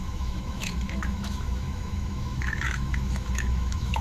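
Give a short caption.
Eggs being cracked into a bowl.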